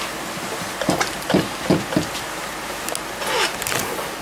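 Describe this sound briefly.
Paintbrush strokes rasping across a stretched canvas.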